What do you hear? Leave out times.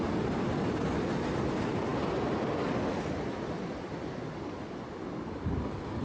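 Sea waves breaking and washing over rocks on a rocky shore.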